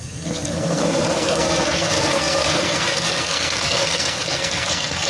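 American Standard urinal flushing: a steady rush of water over the urinal screen that builds about half a second in and falls away near the end.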